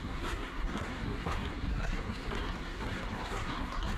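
Footsteps of people walking on a brick-paved path, an even tread of about two steps a second, over a low rumble.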